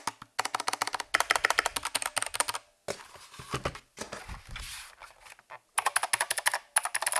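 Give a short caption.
Fast typing on a Keychron C2 mechanical keyboard with tactile brown switches. After a pause with a few knocks as the other keyboard is moved, typing resumes on an Ajazz AK510 retro mechanical keyboard with clicky blue switches.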